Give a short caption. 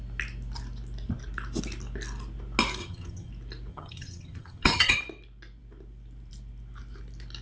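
Close-up eating sounds: chewing, with frequent small clicks and smacks as fingers pull apart chicken wings and pick food from a plate, over a steady low hum.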